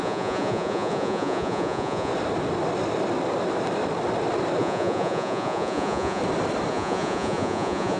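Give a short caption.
Postojna Cave tourist train running along its narrow-gauge track: a steady rumble of wheels on rails, heard from aboard an open carriage.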